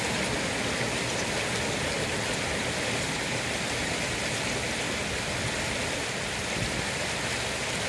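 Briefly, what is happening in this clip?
Shallow river running over a gravelly bed: a steady, even sound of flowing, rippling water.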